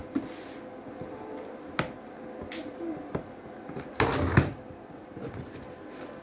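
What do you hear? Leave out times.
Cardboard boxes being handled: scuffs and light knocks of cardboard.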